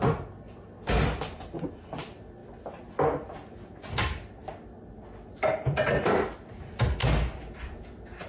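Kitchen cupboard doors opening and shutting as dishes are put away: about six separate knocks and bangs with short pauses between them, two of them louder than the rest.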